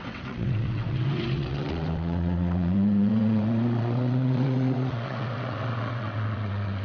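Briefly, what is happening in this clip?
Peugeot 205 rally car's four-cylinder engine revving hard up through the gears, its pitch climbing and dropping at each shift as the car drives past at speed. The sound is cut into three passes.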